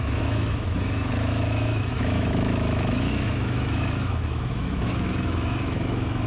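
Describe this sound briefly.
Yamaha Raptor 700's single-cylinder four-stroke engine under way, its pitch rising and falling again and again as the throttle is opened and closed.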